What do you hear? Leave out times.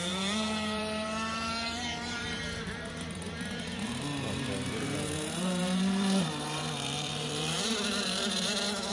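Gas-powered 1/6-scale RC race boats running at speed, their small two-stroke engines giving a steady high buzz whose pitch dips and climbs back several times as they go around the buoys.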